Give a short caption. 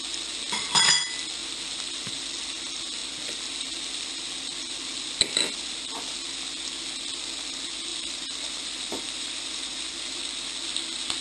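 Kebabs, tomatoes, red onion and sliced garlic sizzling steadily in a hot oiled frying pan while being stirred.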